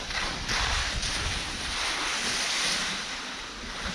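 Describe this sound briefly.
Wind rushing over a GoPro Hero 8 Black's microphone during a fast downhill run, mixed with the scraping hiss of sliding over packed snow, uneven with many short scrapes and bumps. The sound is spoiled by snow in the microphone.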